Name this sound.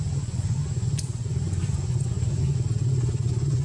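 engine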